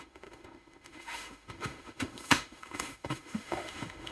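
Cardboard shipping box being opened by hand: a run of irregular rustles, scrapes and knocks, with one sharper, louder knock about two and a half seconds in.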